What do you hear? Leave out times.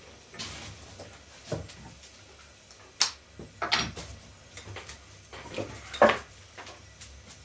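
Kitchen utensil clinking and knocking against a mixing bowl as food is stirred and mixed by hand.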